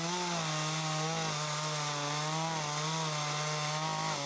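Gasoline chainsaw running at full throttle as it rips lengthwise through an Osage orange log, a steady engine note whose pitch wavers slightly as the chain bites into the wood.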